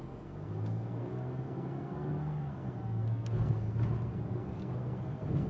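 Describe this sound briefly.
Car engine and road noise heard from inside the cabin while driving, the engine note rising and falling as the car speeds up and slows, with a few short knocks.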